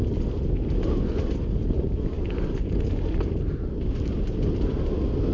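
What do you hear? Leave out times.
Wind buffeting the action camera microphone on a mountain bike riding down a dirt trail: a loud, steady low rush with the rumble of the tyres on the dirt underneath.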